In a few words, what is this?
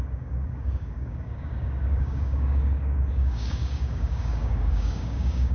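rumble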